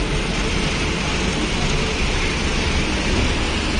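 Steady noise of a running tunnel car wash machine as a car rolls off its conveyor at the exit.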